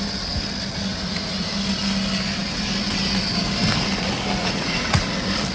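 Axial SCX10 III Gladiator RC crawler's electric motor and gearbox running steadily: a low, even hum with a high hiss over it and a few light clicks.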